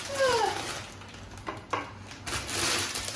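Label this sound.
monkey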